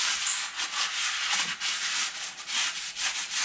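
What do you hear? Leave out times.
Paper towel rubbing over a metal plate of a clutch assembly, wiping it clean in many quick back-and-forth strokes.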